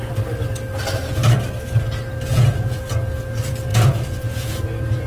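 Metal tongs clinking against a stainless-steel wire fryer basket as fried cheese sticks are lifted out: a few sharp knocks about a second apart over a steady low hum of kitchen equipment.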